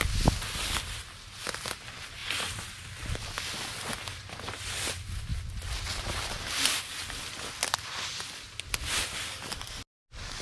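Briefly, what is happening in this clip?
Dry, overgrown grass rustling and crackling as it is trampled and pushed aside on foot.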